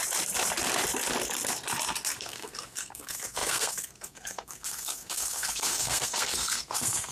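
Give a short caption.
Paper takeout bag rustling and crinkling as it is handled and rummaged through, in irregular bursts of crackle.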